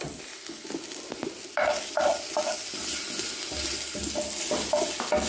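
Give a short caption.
Sliced garlic sizzling in hot olive oil in a frying pan, while a wooden spoon stirs it, knocking and scraping against the pan in irregular clusters of taps.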